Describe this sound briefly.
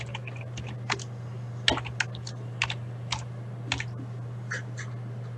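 Irregular light clicks of computer keyboard keys and mouse buttons, each one short and sharp, over a steady low electrical hum.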